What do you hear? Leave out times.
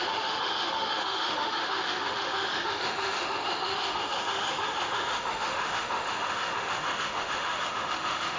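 HO scale model freight train with a steam locomotive running across the layout.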